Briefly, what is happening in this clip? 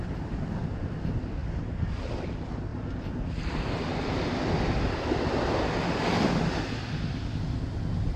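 Small waves washing up on a sandy shore, swelling and fading several times, with wind rumbling on the microphone.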